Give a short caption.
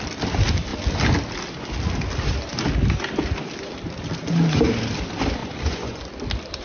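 Clear plastic wrapping crinkling and a cardboard box rustling and scraping as a plastic toy ride-on car is handled and lifted out.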